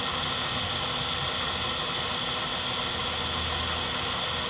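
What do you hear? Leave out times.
Bridgeport 1 HP step-pulley milling head running steadily, spindle turning while the quill power feed drives the quill upward. It is a constant motor and gear hum with a steady high whine.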